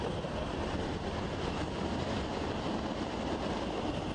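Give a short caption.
Freight cars, covered hoppers and boxcars, rolling past close by: a steady, loud rumble and rattle of steel wheels on rail.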